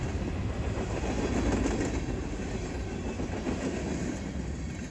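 The last empty trash cars of a CSX freight train rolling past, steel wheels running on the rails with a few clicks over the rail joints. The sound begins to fall away near the end as the final car goes by.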